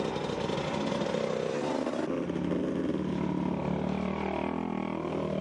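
Off-road 4x4 vehicle's engine running with a loud rush of noise, the upper hiss dropping away about one and a half seconds in, then the engine note rising and falling.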